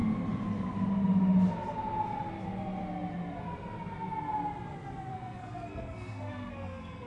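Tokyu 2000 series train's VVVF inverter traction motors whining, several tones falling steadily together in pitch as the train slows under braking, over the low rumble of the running train.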